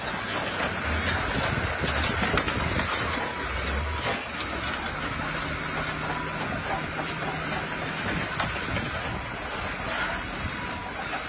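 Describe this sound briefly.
Tracked bulldozer's diesel engine running under load and its tracks clanking as it drives over a row of dirt bikes and ATVs. There are a few sharp cracks of bike frames and plastic being crushed.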